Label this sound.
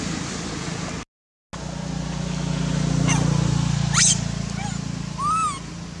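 monkey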